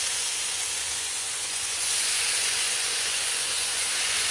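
Slices of pastrami sizzling in oil on a hot Blackstone steel griddle, a steady hiss that starts as the first slice goes down and grows louder about one and a half seconds in as more slices are added.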